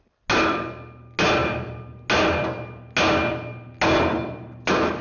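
Sledgehammer striking the steel rear-wheel spindle of a brush hog rotary cutter six times, about once a second, each blow leaving a ringing metallic tail. The blows drive the seized spindle up through its tube.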